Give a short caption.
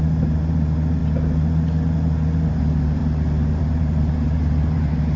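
Kubota KX71-3 mini excavator's diesel engine running steadily as the boom and bucket are worked.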